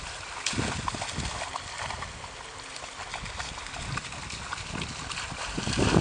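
Water splashing and sloshing as a dog swims and paddles in a lake, with a louder surge about five and a half seconds in as it turns. Irregular rumbling gusts of wind on the microphone.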